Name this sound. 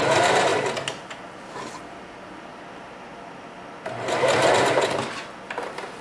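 sewing machine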